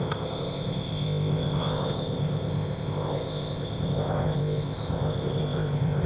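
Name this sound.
insects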